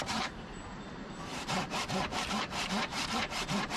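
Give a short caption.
Quick, rhythmic back-and-forth rasping strokes, each with a rise and fall in pitch.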